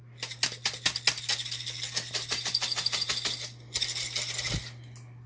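Glass canning jar of partly colonized whole-oat grain spawn being shaken, the loose oat kernels rattling against the glass in a quick run of clicks for about three and a half seconds, followed by a dull thump near the end. The shaking breaks up the clumps of mycelium-bound grain so the spawn colonizes evenly.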